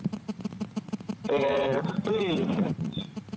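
A man's voice heard over a remote phone-style line: one short held vocal sound and then a falling one about halfway through, with dense crackling clicks on the line around them.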